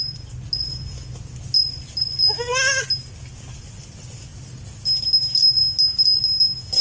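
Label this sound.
goat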